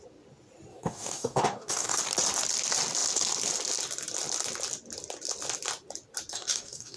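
Clear plastic wrapping on a pack of folders crinkling and tearing as it is pulled open by hand, starting about a second in.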